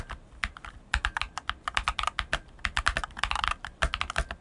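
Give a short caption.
Mechanical keyboard sound test: a fully modded Klim Shift / CIY X79 with Douyu Orange 50 g tactile switches and MG Dawn SA-profile keycaps.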